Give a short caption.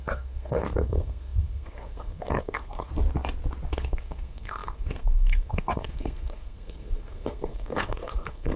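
Close-miked eating: a person biting and chewing dessert, with many irregular sharp clicks and mouth noises throughout.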